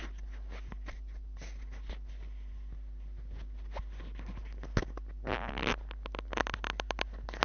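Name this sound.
clothing rustle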